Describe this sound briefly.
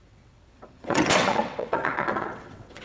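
Foosball table in play: a few light clicks.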